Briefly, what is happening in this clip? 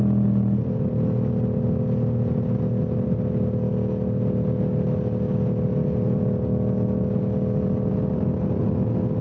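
Yamaha R7's 689 cc parallel-twin running through a Toce full-system exhaust while riding.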